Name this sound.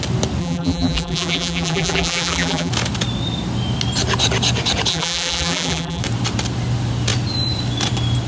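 ferro rod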